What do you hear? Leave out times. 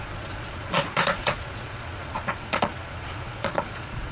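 Irregular light taps and clicks as stacks of cut paper memo sheets are handled, squared up and set down on a paper trimmer's base.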